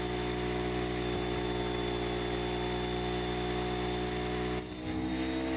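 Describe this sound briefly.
Air compressor motor running steadily with a hum of several steady pitches while it feeds air into a lawn-tractor tyre through the valve stem, for seating the bead by igniting brake-cleaner vapour inside the tyre.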